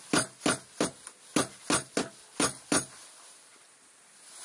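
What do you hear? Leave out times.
Rapid hammer blows on a homemade steel drift, driving a seal out of a tractor input-shaft gear assembly.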